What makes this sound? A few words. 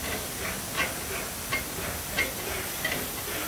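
English wheel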